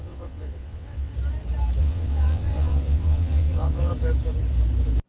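Loud low rumble inside a crowded train sleeper coach, with passengers' voices in the background; it cuts off abruptly near the end.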